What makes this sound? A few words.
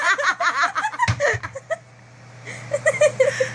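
laughter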